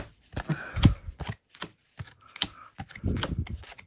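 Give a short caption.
Pokémon trading cards being flipped through by hand, card after card slid off a small stack with quick papery slides and light clicks.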